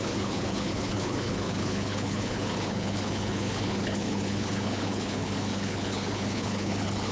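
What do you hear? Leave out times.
Automatic bag-packing machine running, with a vibratory bowl feeder, filling and heat-sealing small sachets of resin diamond-painting drills. It makes a steady hum with light, regular clicking from the jaws as each bag is sealed and cut.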